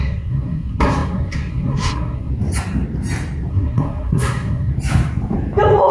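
Hooves of a led horse and a person's footsteps scuffing through the sand footing of an indoor arena, about two short scuffs a second starting about half a second in, over a steady low rumble.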